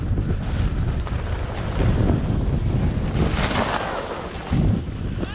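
Wind buffeting the microphone of a camera moving down a ski run, with the hiss of skis or a snowboard sliding and scraping over snow, which swells about three and a half seconds in.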